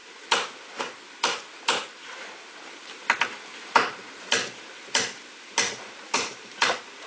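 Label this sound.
tool strikes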